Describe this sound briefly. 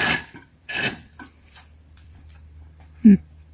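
Irregular metal clanks, knocks and scrapes from a stripped demolition-derby car body being worked onto a wheeled frame. A faint steady low hum runs beneath them.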